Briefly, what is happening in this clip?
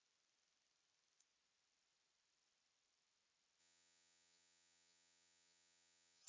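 Hearing-test sine tones.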